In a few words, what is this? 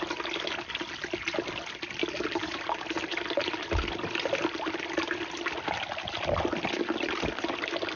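river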